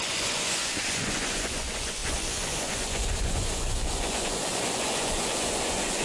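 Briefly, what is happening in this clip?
Small crackling ground fountains (Lesli 'Crackling Vulkane') burning: a steady hiss of sparks peppered with dense crackling pops.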